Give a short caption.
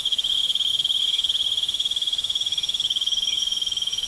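Night ambience: insects chirring steadily on one high pitch.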